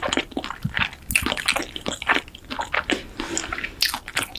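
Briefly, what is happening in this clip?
Close-miked chewing of a mouthful of sauced boneless fried chicken, with many sharp wet mouth clicks.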